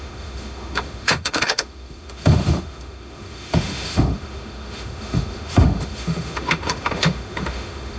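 Hand-worked metal latch bolts and the slide-out toilet base on their wooden cabinet, giving a run of sharp clicks and knocks with two heavier thumps and a brief sliding scrape in the middle.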